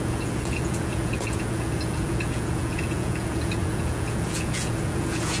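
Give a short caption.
Thin stream of hot water from a gooseneck kettle pouring onto wet coffee grounds in a paper-filtered pour-over dripper, with coffee dripping into the glass server below. Scattered small ticks and drips sound over a steady trickle.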